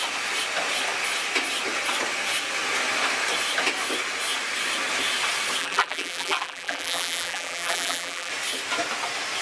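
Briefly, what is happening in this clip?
Automatic switch assembly machine running: a dense, irregular clatter of clicks and rattles from the moving mechanisms and parts, over a steady hiss.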